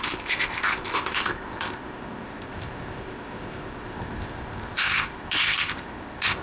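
Resin beads clicking against each other in a hand, then rattling briefly as a hand rummages through a basket of loose beads, with three short bursts of clatter about four and a half seconds in.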